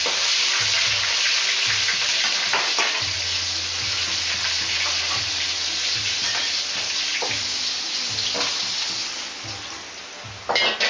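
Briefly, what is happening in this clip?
Parboiled bamboo shoots and carrots sizzling steadily in hot oil in a wok while being oil-blanched.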